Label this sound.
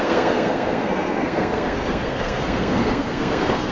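freight train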